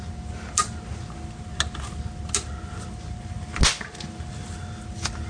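Hand grease gun being worked on a new driveshaft universal joint's grease fitting: four sharp metallic clicks a second or so apart, the loudest a little past halfway.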